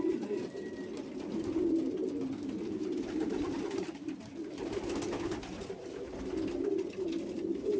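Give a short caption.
A loft full of racing pigeons cooing together in a continuous, overlapping murmur: the courtship cooing of birds at pairing time. There are occasional wing flaps.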